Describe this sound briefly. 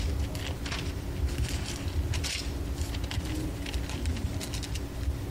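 Pages of a Bible being turned by hand.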